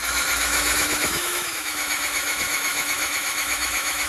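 Electric drill running steadily as a 7/32-inch bit bores out a stripped stud hole in a cast aluminum motorized-bicycle cylinder head. The hole is being enlarged to the next size so that new quarter-inch threads can be tapped into it.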